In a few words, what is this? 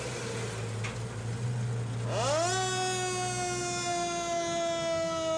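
fire engine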